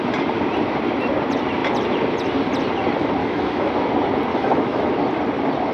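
Passenger coaches of an Indian Railways express train rolling past as it arrives at a station: a steady rumble of wheels on rail, with a few faint brief squeals about one and a half seconds in.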